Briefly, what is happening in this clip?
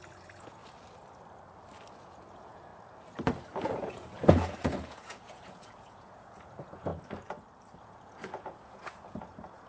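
Irregular thumps and knocks with some rustling as a person moves about on dry leaf litter and twigs.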